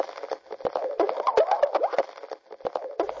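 Sheets of paper being rolled and taped into a cone: irregular crinkling and crackling, broken by many sharp clicks.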